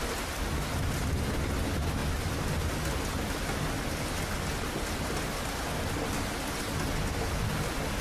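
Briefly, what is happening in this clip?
Steady rain falling, with thunder.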